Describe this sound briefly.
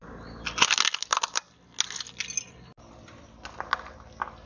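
A car tyre rolling over and crushing a run of plastic toys and small objects one after another.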